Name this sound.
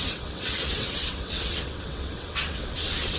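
spray paint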